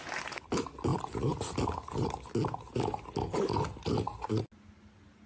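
A French bulldog eating from a cup, making quick, noisy snuffling breaths and mouth sounds several times a second. These stop abruptly about four seconds in, leaving a faint steady hum.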